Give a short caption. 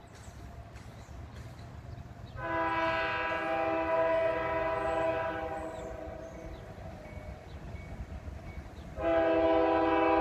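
Nathan K5LA five-chime air horn on a Norfolk Southern diesel locomotive sounding two long blasts.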